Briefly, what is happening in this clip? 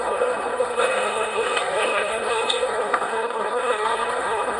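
MTH model train running on its track: a steady rolling rumble of wheels and motor, with a few brief high squeaks.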